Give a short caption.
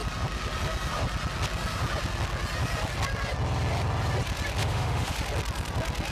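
Loud, dense soundtrack played in reverse: heavy pulsing bass under voice-like sounds that cannot be made out as words.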